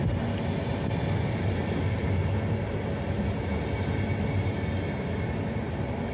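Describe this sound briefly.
Electric passenger train passing close along a station platform.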